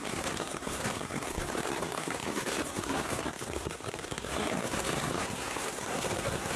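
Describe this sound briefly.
Steady heavy rain falling, a dense continuous patter.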